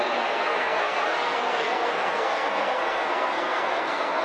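Jet engines of a McDonnell Douglas DC-10 running steadily as the airliner rolls along the runway: an even rushing noise, with a faint high whine that fades about half a second in.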